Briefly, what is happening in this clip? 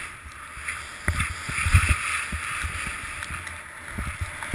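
Wind buffeting the microphone of a mounted action camera during a fast run through deep powder snow.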